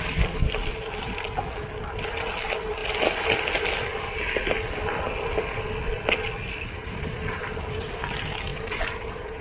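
Gravel bike tyres rolling over a gravel road, a steady crunching hiss with wind on the microphone, and a few sharp clicks scattered through it.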